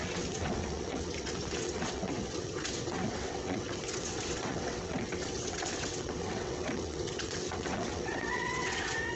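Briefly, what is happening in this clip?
Hands kneading and squeezing freshly grated coconut in a plastic basin to press out coconut milk: irregular wet squelches and splatters over a steady low hum.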